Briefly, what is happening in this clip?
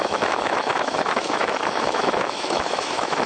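Steady rushing noise of riding a personal electric vehicle through city streets, with a faint steady whine running under it.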